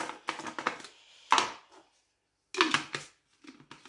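Ninja blender's plastic smoothie cup and lid being handled, clattering and knocking in short bursts, loudest about one and a half seconds in and again just before three seconds.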